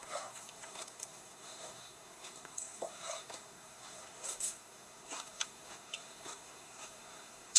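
Soft eating sounds: chewing with small clicks and taps, likely cutlery on a bowl, and one sharper click near the end.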